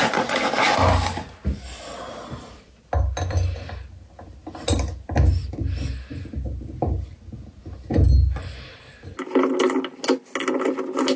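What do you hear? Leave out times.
Handling sounds at a bathroom basin: scattered knocks and clicks.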